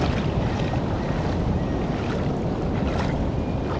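River water flowing and rippling over a stony bed, with wind rumbling on the microphone.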